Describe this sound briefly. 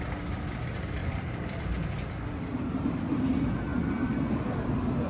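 Warehouse store background noise.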